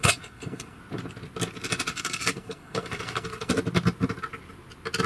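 Hands refitting the wiring and brush parts of a vacuum cleaner motor, with a screwdriver in use: an irregular run of small clicks, taps and rustles.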